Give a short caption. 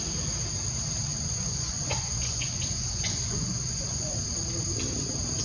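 Insects droning steadily at a high pitch.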